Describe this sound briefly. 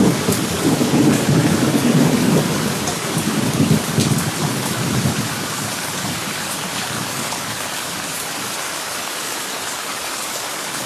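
Thunderstorm.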